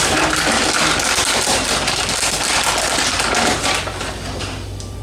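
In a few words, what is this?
plastic bag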